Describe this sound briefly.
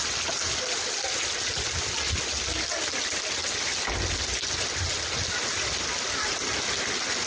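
Heavy rain pouring steadily, with water running and splashing down from the roofs. Two sharp knocks break through.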